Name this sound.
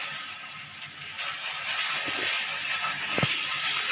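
hiss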